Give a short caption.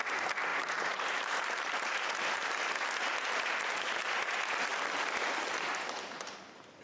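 Audience applauding, steady.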